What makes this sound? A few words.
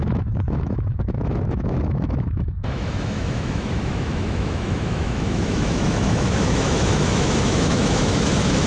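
creek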